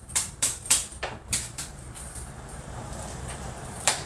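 Wooden board knocking against the workbench as it is handled and shifted: a quick series of sharp knocks in the first two seconds, then only a low steady background hum.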